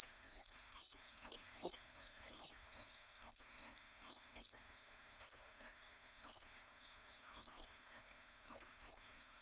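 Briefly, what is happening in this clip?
An insect chirping.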